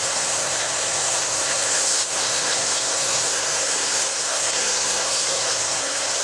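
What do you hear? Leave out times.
Thin potato slices deep-frying in hot oil in a saucepan: a steady, dense sizzle with occasional sharp pops.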